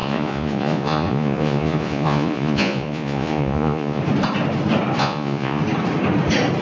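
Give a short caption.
Small narrow-gauge steam locomotive and its carriage running along the line, heard from just behind the footplate: a steady low rumble with frequent clicking and knocking from the wheels and couplings.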